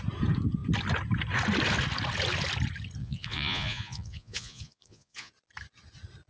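Water poured out of a plastic bucket, splashing and gurgling into a shallow muddy pool for about four seconds, then tailing off to a few faint drips.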